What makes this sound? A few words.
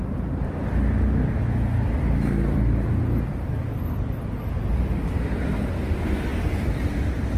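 traffic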